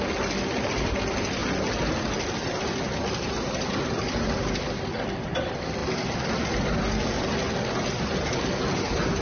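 Automatic flow-wrap packaging machine running: a steady, continuous mechanical noise with no distinct rhythm or single loud event.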